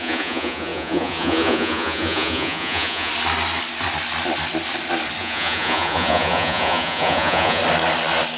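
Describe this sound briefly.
Pressure washer running: a steady motor hum under the continuous hiss of the water jet blasting mud off a stripped car's engine bay and bodywork.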